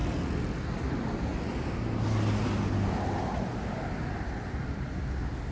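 Street traffic: cars driving past on a city road, a steady rumble with one vehicle passing louder about one and a half seconds in.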